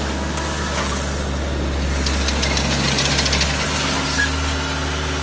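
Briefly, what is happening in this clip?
Caterpillar 277B compact track loader's diesel engine running steadily under load as the machine drives and works its lift arms and bucket.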